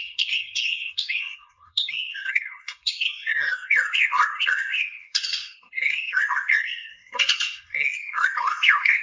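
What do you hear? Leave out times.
White-rumped shama (murai batu) singing loud, varied phrases of whistles and chattering notes, broken by short pauses.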